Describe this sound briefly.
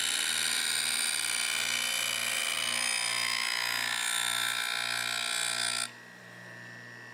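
Bench grinder wheel grinding the steel of a rusty drawknife blade: a loud, harsh hiss in three stretches.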